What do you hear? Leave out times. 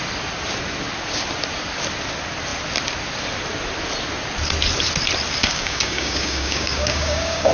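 Outdoor ambience with insects.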